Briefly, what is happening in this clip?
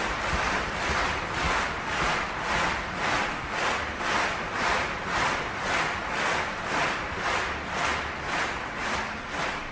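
Concert audience applauding.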